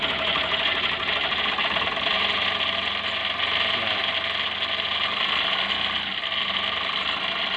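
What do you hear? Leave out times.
Suzuki Super Carry engine running just after starting, with a loud metal-to-metal noise that the owner puts down to a failing water pump.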